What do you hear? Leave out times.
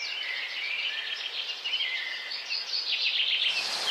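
Small birds chirping and trilling, fading in from silence.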